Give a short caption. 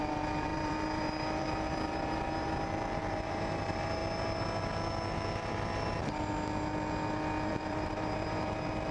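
Ginetta G50 GT4 race car's 3.5-litre Ford V6 heard from inside the cockpit under full throttle, its pitch climbing slowly in a high gear.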